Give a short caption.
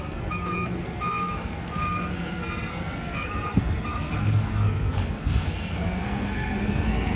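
Peterbilt 320 garbage truck with a compressed-natural-gas engine manoeuvring.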